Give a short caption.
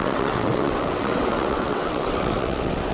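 Small waves washing in over a gravel beach, with wind on the microphone.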